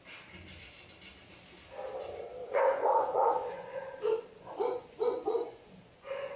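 Dog barking: a loud cluster of barks about three seconds in, then several shorter barks about half a second apart, and a couple more near the end.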